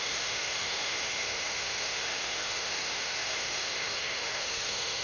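Bull BL800NM 21 V cordless impact wrench hammering steadily at its highest speed on an M24 bolt tightened to 780 Nm, breaking it loose in a single trigger pull.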